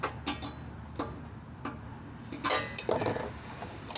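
Irregular metal clicks and clinks of a small hand wrench working the nuts on a valve-stem extension at a chrome wheel. The loudest cluster comes a little past halfway.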